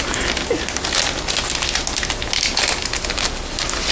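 Thin plastic wrapping crinkling faintly in irregular little crackles as a phone is pulled out of its sleeve by hand.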